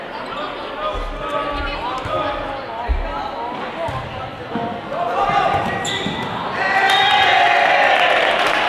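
Sounds of an indoor volleyball rally in an echoing gym: players and spectators calling out over one another, with sharp hits and low thuds of the ball and feet on the hardwood floor. About six and a half seconds in, the voices grow louder into a burst of shouting that lasts a couple of seconds.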